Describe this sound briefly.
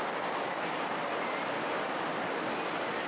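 Steady rushing of a small waterfall spilling into a stream pool.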